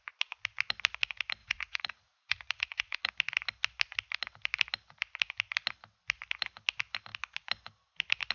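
Fast typing on a Xinmeng M87 Pro mechanical keyboard fitted with Z1 switches: quick runs of key clicks broken by a few short pauses, stopping abruptly just before the end.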